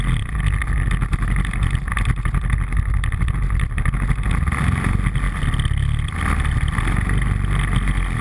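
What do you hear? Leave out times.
ATV engine running steadily close to a handlebar-mounted camera, with the rumble rising and easing a little now and then.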